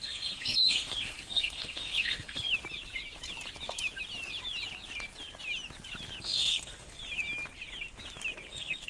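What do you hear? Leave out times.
A flock of young Kadaknath and local chickens peeping continuously, many high, short, falling chirps overlapping, with a few louder calls now and then.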